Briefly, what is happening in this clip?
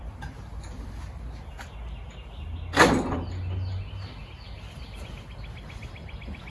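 Metal partitions and latches of an Equi-Trek horse trailer being swung and fastened.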